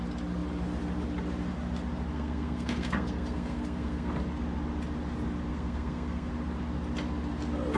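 An appliance dolly carrying a glass display case is eased down carpeted stairs: a few light knocks and clicks over a steady low hum.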